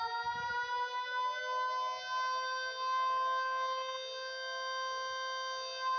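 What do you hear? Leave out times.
Small red LK-145 electric warning siren sounding the attack signal in a slow wail.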